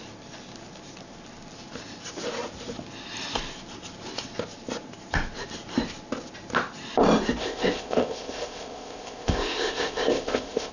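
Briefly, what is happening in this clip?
Wooden rolling pin rolling out small discs of dough on a floured wooden board.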